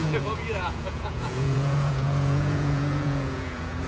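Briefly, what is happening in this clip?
Can-Am Maverick side-by-side engine revving hard from inside the open cab.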